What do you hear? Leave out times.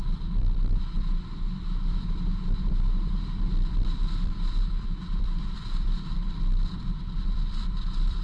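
Jeep driving steadily along a gravel dirt road: a loud, continuous low rumble of engine and tyres on gravel, with a faint thin whine above it.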